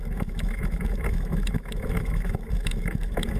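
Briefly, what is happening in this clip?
A mountain bike rolling over a gravel trail, recorded on a camera riding with it: a steady, loud rumble of wind and riding noise on the microphone, with frequent small clicks and rattles from the tyres on stones and the bike shaking.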